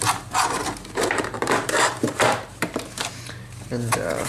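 Stiff clear plastic clamshell packaging being pried and pulled open by hand: irregular crackles, clicks and snaps of the plastic.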